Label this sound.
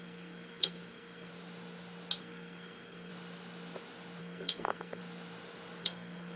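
touchscreen tap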